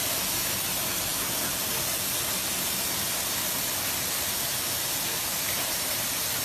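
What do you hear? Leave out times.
Go&Go automatic motorbike wash machine running.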